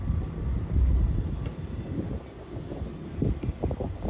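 Wind buffeting the microphone: an uneven low rumble that swells about a second in and dips in the middle.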